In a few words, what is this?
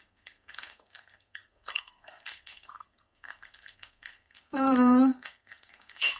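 candy wrapper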